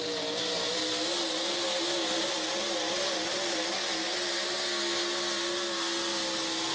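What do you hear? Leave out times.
Supercharged four-wheel-drive pulling truck's engine at full throttle, dragging a weight-transfer sled.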